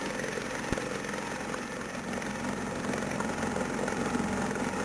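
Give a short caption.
British Seagull two-stroke outboard engine running steadily in a test tank, its propeller churning the water.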